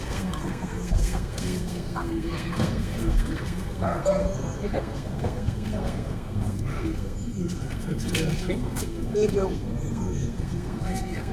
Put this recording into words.
this place near the lake has seen many Sunday tourists and trippers during the last 100 years, now it's almost abandoned, only a small kiosk is left, though many people have a rest here, on this sunny early spring afternoon. (SD702, DPA4060)